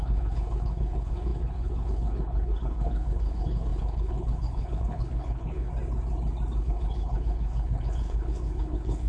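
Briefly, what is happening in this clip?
A vehicle engine idling close by, a steady low rumble.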